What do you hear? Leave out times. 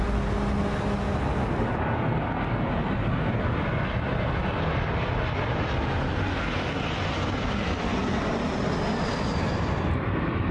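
Jet airliner engines running without a break.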